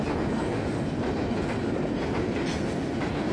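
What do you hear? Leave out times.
Freight train wagons rolling past at speed: a steady rumble of steel wheels on rail with scattered clicks and clatter from the rail joints.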